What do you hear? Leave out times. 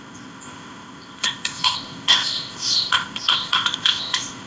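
Kombucha poured quietly into a drinking glass.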